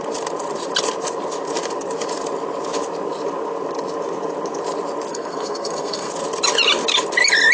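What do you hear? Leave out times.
Paint squeezed from plastic squeeze bottles onto a canvas, with faint clicks, scrapes and rustles of the plastic drop sheet over a steady room hum.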